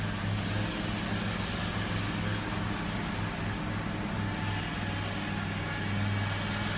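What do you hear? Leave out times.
A 61-inch Scag Cheetah zero-turn mower's 34 hp engine running steadily while mowing grass.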